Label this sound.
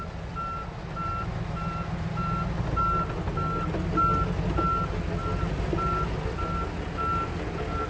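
bulldozer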